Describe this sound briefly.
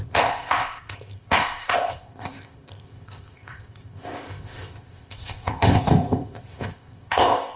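Kitchen handling sounds at a stainless steel bowl of chopped raw chicken.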